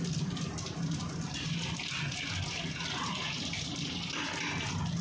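Cumin seeds, bay leaves and dried red chillies sizzling and crackling in hot oil in an aluminium kadai: the whole spices being tempered at the start of the curry's gravy. The sizzle gets louder about one and a half seconds in.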